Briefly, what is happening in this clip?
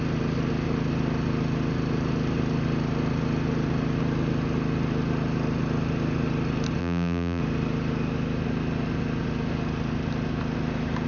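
A steady low hum, with four faint sharp pops scattered through it, typical of paintball markers firing in the distance.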